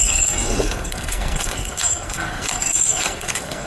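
Metal swing chains jangling, with a few sharp clicks between about two and three and a half seconds in.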